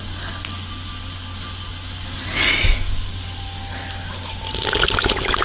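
Wet mouth clicks and licking sounds close to the microphone, typical of ASMR ear licking: a lone click early, then a quick crackling run of clicks from about five seconds in.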